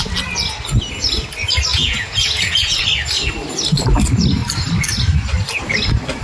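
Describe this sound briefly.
Small birds chirping over and over, many short falling chirps, over close-up sounds of a person eating with his hands: chewing and squeezing fish and rice.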